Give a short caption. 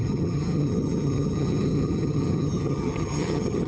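Multirotor drone's electric motors and propellers buzzing loudly and continuously, as picked up by the camera on board.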